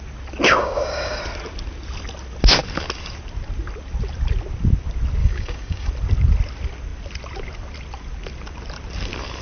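Knocks and handling noises in a small fishing boat: a swish about half a second in, one sharp knock about two and a half seconds in, and a run of low thumps a few seconds later, over a steady low rumble.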